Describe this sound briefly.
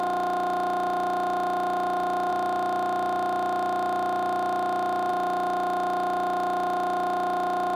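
A steady drone of several held tones that does not change in pitch or loudness.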